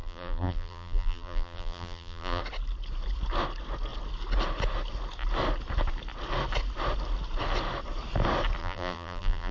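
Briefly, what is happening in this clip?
Sea water splashing and sloshing around a surfboard-mounted action camera as the surfer paddles.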